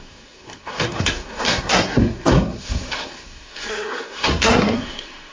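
Irregular run of loud bangs and thumps on a wooden panel door, several in quick succession, then another heavy thump about four and a half seconds in.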